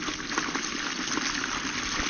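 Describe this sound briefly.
Water from a hose pouring in a thin stream into a shallow pan that already holds water, a steady splashing trickle.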